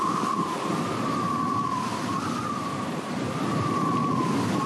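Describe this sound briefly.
Wind whistling in a sailboat's rigging, a wavering tone that slowly rises and falls, over the steady rush of wind and heavy seas.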